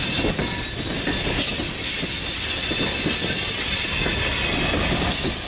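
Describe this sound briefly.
Freight train of tank cars and covered hoppers rolling past at track side, the wheels clanking over a rail diamond crossing again and again, with a high wheel squeal above the steady rumble.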